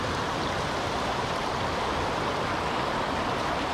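Shallow river water rushing and splashing over rocks: a steady rushing noise.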